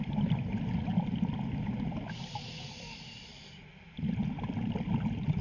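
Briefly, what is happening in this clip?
Scuba diver breathing through a regulator underwater: a short high hiss on each inhale.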